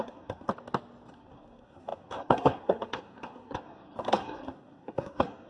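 A cardboard action-camera box being opened and its packaging handled: irregular clicks, taps and crinkles, a few sharper ones a little past the middle, over a faint steady hum.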